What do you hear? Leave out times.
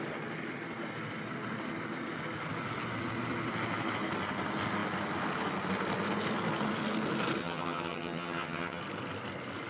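Model railway train running on the track: the small electric motor's whine and the wheels clicking and rumbling over the rail joints as a rake of model tank wagons rolls past.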